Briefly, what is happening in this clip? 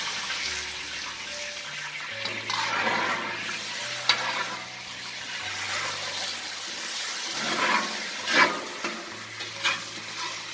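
Pieces of meat sizzling in hot oil in a large aluminium cauldron, with a metal spatula scraping and knocking against the pan as they are stirred. The scrapes come in irregular clusters over the steady sizzle.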